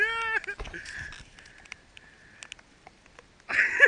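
A person's short, high-pitched shouts: one drawn-out call near the start and a louder, rougher shout near the end.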